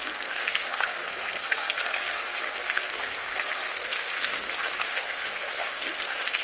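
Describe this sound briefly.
Aquarium bubbles rising through water: a steady wash of water noise dotted with many small pops, unchanging throughout.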